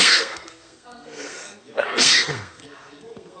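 A person sneezing twice, about two seconds apart, each a loud sudden burst.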